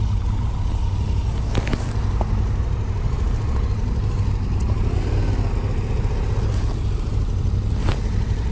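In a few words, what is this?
motorcycle engine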